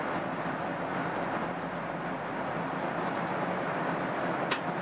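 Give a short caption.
Steady rush and hum of an airliner cabin in flight.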